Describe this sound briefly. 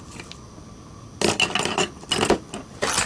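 Small hard objects clicking and rattling as hand tools are picked up and handled: a couple of single clicks.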